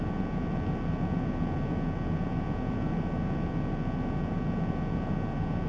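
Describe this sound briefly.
Steady hiss and hum from a live nest camera's audio feed, with several faint steady whining tones.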